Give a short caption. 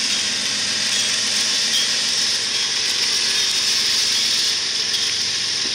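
Rear DPU diesel-electric locomotive of a BNSF grain train passing close by, with hopper car wheels rolling on the rails.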